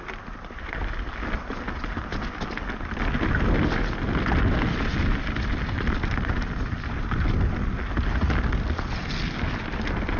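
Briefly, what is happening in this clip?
Mountain bike descending a wet, muddy trail.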